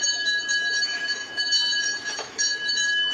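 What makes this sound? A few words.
alarm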